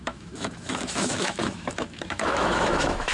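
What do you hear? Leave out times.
Shop vac being handled and moved about: a run of knocks and clatters.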